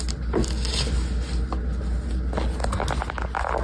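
A chunk of cornstarch being crushed and crumbled, giving dry crackling crunches: a few sharp cracks early, then a dense run of crackles in the second half, over a steady low hum.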